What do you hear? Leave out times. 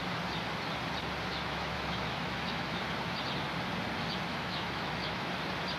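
Skunk River floodwater rushing steadily around posts and signs.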